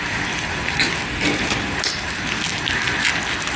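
A handful of small, irregular clicks and taps over a low steady hiss, the sharpest a little past halfway.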